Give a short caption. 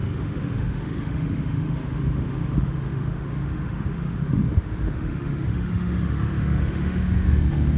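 A motor vehicle's engine running at low revs.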